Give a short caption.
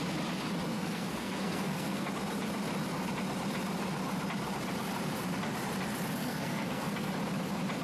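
Passenger train approaching, its diesel-electric locomotive's engine growing steadily louder.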